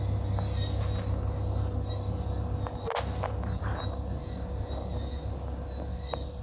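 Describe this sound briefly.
Night ambience: a steady high chirring of insects over a low continuous hum.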